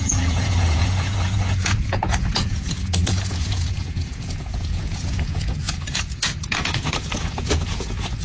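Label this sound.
hand tools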